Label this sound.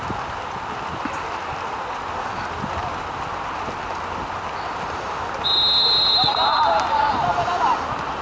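whistle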